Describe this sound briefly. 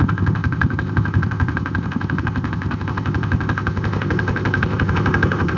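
Quick G1000 hand tractor's single-cylinder diesel engine running steadily under load as it ploughs a flooded rice paddy, with a fast, even chugging beat.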